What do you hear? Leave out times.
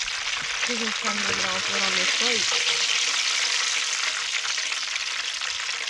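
Tilapia frying in hot grease, a steady sizzle.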